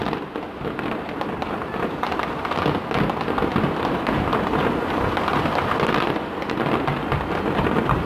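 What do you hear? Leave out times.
Fireworks display: aerial shells bursting in quick, irregular succession, a continuous run of bangs, booms and crackling.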